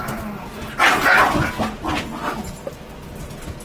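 A puppy about three weeks old giving a few short yips, the loudest about a second in.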